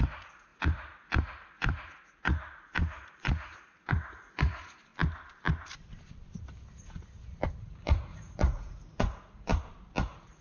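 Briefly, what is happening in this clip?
A wooden mallet driving wooden stakes into the ground.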